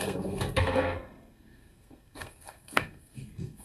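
Handling noise as objects are moved and set down: a rustle lasting about a second, then a few faint, separate taps and clicks.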